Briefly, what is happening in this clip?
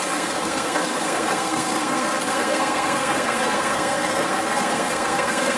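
Artificial rain: a steady, unbroken rush of water falling and streaming over the installation's surfaces.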